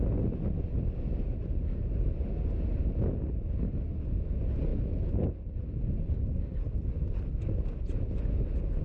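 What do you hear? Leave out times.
Loud wind buffeting the microphone of a rider's camera at a gallop, a heavy rumble that swells and dips unevenly.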